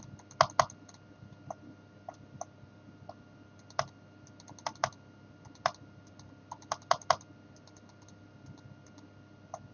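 Computer keyboard and mouse clicking: sharp, short clicks in irregular clusters of two to five, over a faint steady hum.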